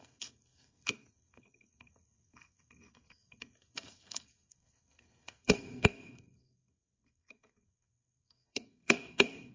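Sharp metallic knocks and clicks of steel tools against a Victor II phonograph's spring barrel and its arbor pin. They come irregularly, the loudest in quick pairs about halfway through and again near the end, each with a short ring.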